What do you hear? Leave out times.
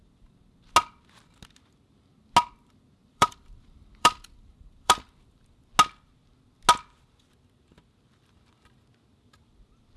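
Hatchet chopping into a thin stick of wood stood on a stump, splitting it for kindling.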